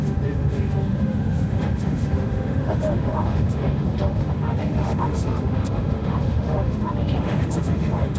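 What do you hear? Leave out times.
Steady low drone of an airliner cabin in flight: engine and airflow noise, even in level throughout.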